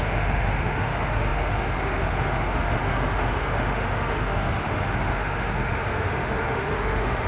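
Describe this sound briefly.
A heavy vehicle's engine running steadily, with a continuous low rumble.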